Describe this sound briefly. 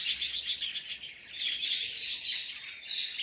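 A flock of budgerigars chattering and warbling.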